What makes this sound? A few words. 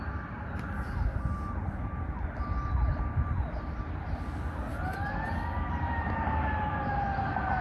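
siren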